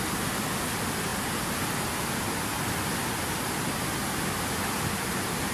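Fast mountain river rushing through whitewater over rocks, a steady, even wash of water noise.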